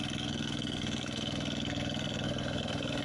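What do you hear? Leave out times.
Single-cylinder diesel engines of two-wheel walking tractors running steadily while hauling loaded trailers, the chugging changing abruptly a few times.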